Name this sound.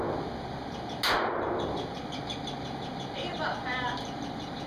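handgun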